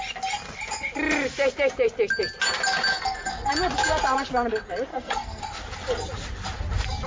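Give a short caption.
Young goats and lambs bleating repeatedly.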